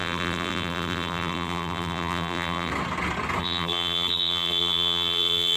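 Diesel tractor engine running steadily with a low throb. About three and a half seconds in, a loud high steady tone joins it for about two seconds and cuts off suddenly.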